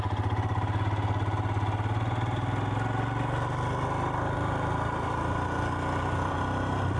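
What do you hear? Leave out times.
Royal Enfield Himalayan's single-cylinder motorcycle engine running steadily, its pitch holding nearly constant with a fine, even pulsing.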